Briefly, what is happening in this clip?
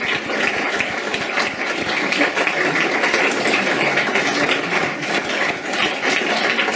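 Audience applauding steadily.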